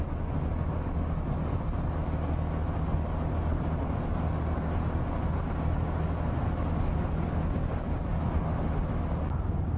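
Yamaha MT-03's 660 cc single-cylinder engine running steadily at cruising speed, with a constant rush of wind over the microphone.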